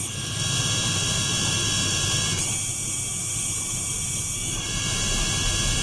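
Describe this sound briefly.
Ultrasonic transducer driven in a beaker of water, giving off a steady electrical buzz made of several high tones over a low rumble.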